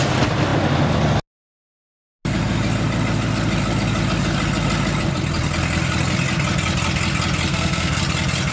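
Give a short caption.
A 402 cubic-inch big-block Chevrolet V8 with dual exhaust idles steadily.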